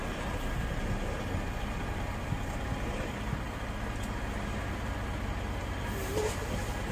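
Semi-truck engine and drivetrain running at low speed, a steady low rumble heard from inside the cab as the truck rolls slowly across a gravel lot.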